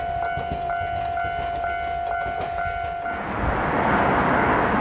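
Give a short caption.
Steam-hauled passenger train running past on jointed track.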